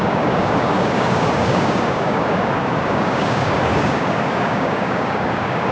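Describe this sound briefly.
Ocean surf washing onto a beach.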